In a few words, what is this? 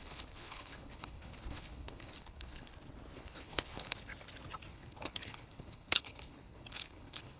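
owl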